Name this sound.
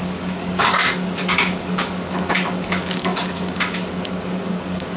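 piping bag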